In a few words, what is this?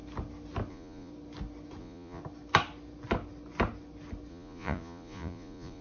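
knife chopping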